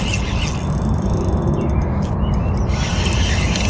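Outdoor ambience: a steady low background noise, with faint insect buzzing and a few brief bird chirps in the middle.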